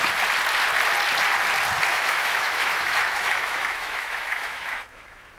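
Audience applauding steadily, cut off abruptly about five seconds in.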